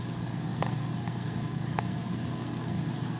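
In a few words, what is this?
transformer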